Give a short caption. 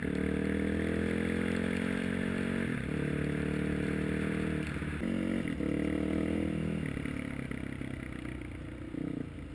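Dirt bike engine under way on a trail, rising and falling in pitch as the throttle is opened and closed.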